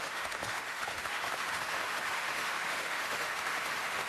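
Studio audience applauding, a dense steady clapping that fades out at the very end.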